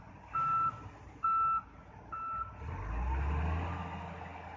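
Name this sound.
wheel loader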